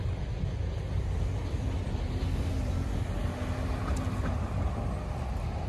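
Car traffic moving over a railroad crossing: an SUV drives across the tracks about four seconds in, over a steady low rumble.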